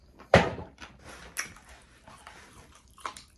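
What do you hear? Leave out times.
Eating sounds: chewing and mouth clicks with scattered rustles and clicks as food is picked from the plate.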